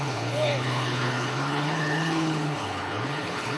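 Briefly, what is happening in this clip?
Jet ski engine running close by, its pitch rising and falling as the throttle is worked.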